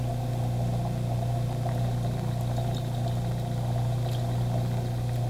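Steady low electrical hum of aquarium equipment running, with a few faint ticks about two to four seconds in.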